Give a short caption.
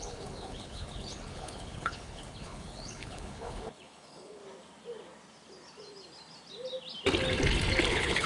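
Birds chirping.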